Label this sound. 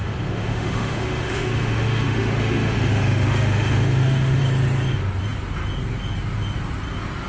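vehicle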